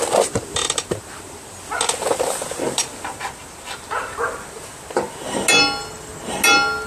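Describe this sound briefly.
Steel lawn tractor mower blade turned by hand on its deck spindle against a washer set on the deck.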